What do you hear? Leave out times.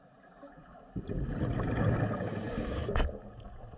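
Scuba diver breathing through a regulator underwater.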